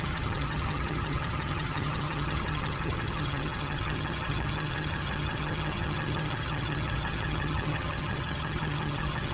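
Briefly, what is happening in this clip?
2000 Ford F-550 Super Duty truck engine idling steadily, heard close up in the open engine bay.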